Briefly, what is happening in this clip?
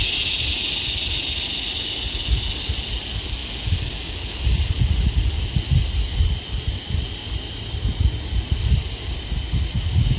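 Bush insects calling: a steady, high insect drone.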